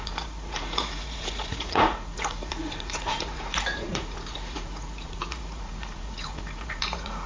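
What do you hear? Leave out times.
A person biting and chewing a chocolate-caramel tartlet close to the microphone: scattered crunches and wet mouth clicks.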